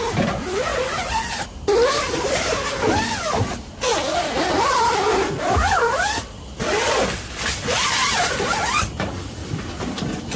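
Tent window zippers being drawn shut: four long zips of about two seconds each, with short pauses between them.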